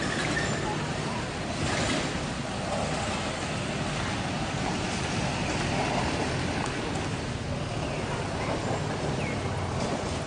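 Steady rushing outdoor background noise, with a short louder burst of noise about two seconds in and a few faint high chirps.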